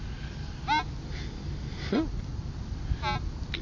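Three short, pitched animal calls about a second apart, the middle one a quick upward sweep, over a faint steady background.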